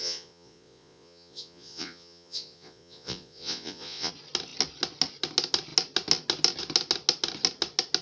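Metal spoon stirring drink mix in a plastic pitcher, clicking against the sides: a few scattered clicks at first, then from about three seconds in, quick regular clicks at about five a second that grow louder.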